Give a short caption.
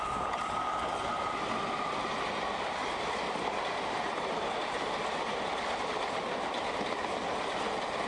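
Long express passenger train hauled by a WAP-4 electric locomotive passing at speed.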